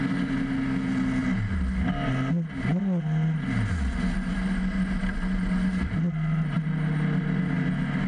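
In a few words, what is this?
motorcycle engine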